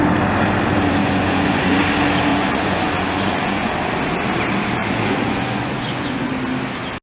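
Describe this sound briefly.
Single-decker diesel bus engine running as the bus approaches, passes and pulls away on a wet road, with a steady hiss of tyres on the wet surface.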